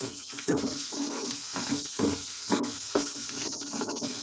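Sliced onions sizzling in hot oil in an aluminium kadai, while a steel spoon stirs and scrapes them against the pan in quick strokes about twice a second.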